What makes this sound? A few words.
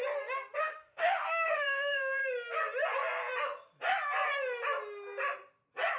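dog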